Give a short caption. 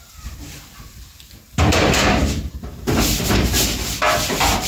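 Hands handling and rubbing plastic.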